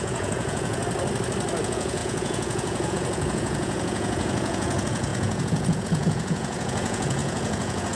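Small pickup truck's engine running close by, a loud, steady, rapid clatter.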